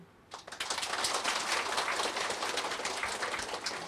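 A man's held sung note fades out. About half a second in, a crowd starts clapping, dense and steady.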